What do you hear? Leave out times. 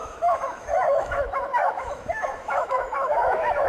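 A pack of hunting hounds giving tongue together: many overlapping yelps and bays, with no let-up. This is the sound of running hounds on the trail of a wild boar during a drive.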